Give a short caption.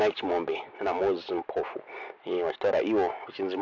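Speech only: one voice talking without a break.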